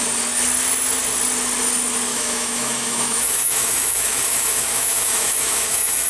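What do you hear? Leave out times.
Power tool spinning a wire wheel brush that scrubs rust off small steel toy-tricycle parts: a steady motor whine with a scratchy hiss.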